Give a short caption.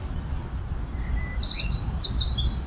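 Several songbirds singing.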